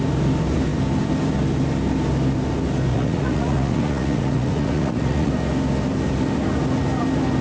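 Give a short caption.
A passenger shuttle boat's engine running steadily under way, a constant low drone with noise from the moving boat.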